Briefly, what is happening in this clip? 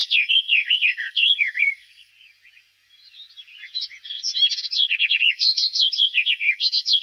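Garden warbler singing: four long phrases of rapid, rich warbling, with short pauses between them.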